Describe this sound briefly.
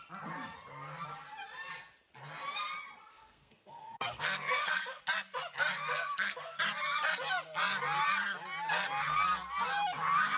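A flock of farm fowl calling together, many overlapping calls at once.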